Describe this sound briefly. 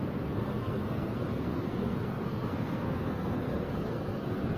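Mountain stream and small waterfall rushing over rocks: a loud, steady noise of water, heaviest in the low end.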